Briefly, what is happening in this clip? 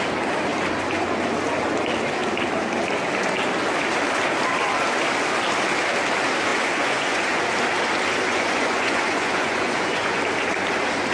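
Audience applauding, a dense, steady clapping that keeps on without a break.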